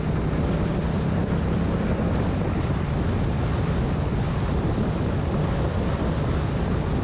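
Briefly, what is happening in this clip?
Ducati XDiavel S's 1262 cc Testastretta V-twin on the road.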